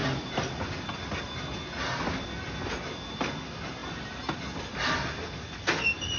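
Park railroad steam train running, heard from just behind the locomotive: a steady rumble with irregular clacks of the wheels over the rail joints. Near the end comes a sharp click, then a thin high-pitched wheel squeal.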